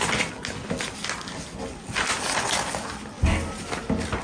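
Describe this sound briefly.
Paper pages of a spiral-bound drawing book rustling and crinkling as they are handled.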